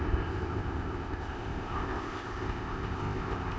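Motorcycle running steadily while being ridden along a town road, with wind buffeting the microphone.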